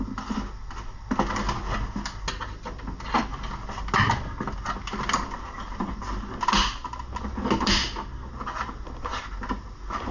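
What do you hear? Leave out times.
Small irregular plastic clicks and taps as new control knobs are fitted onto a Vaillant ecotec boiler's control panel and the plastic fascia is handled, with a few louder knocks.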